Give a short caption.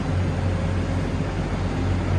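Taiwan Railway DR3100 diesel multiple unit pulling out: its diesel engines run steadily.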